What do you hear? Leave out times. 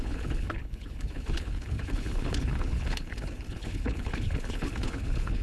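Mountain bike riding down a rough trail: a steady rumble of tyres and wind on the camera microphone, with frequent irregular sharp clacks and rattles from the chain and frame over the bumps.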